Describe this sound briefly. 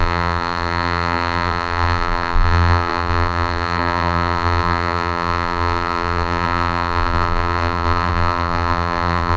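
Motorcycle riding slowly through town.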